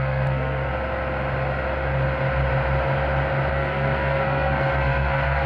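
Farm tractor's diesel engine working hard under load, pulling a heavily loaded sugarcane trolley: a steady drone with a low throbbing pulse that becomes stronger and a little louder from about two seconds in.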